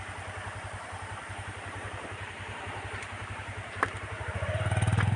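A vehicle engine idling with an even low throb, then revving up louder from about four and a half seconds in. A single sharp click sounds just before the revving.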